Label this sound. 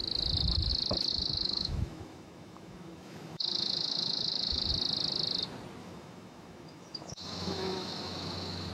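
animal call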